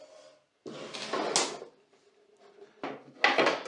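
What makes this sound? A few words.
solar panel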